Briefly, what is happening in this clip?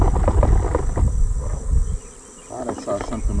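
A swarm of honeybees buzzing around an open hive as bees are shaken out of a wooden hive box into the hive body below. The buzz sits over a low rumble that rises and falls, with a few knocks from the box.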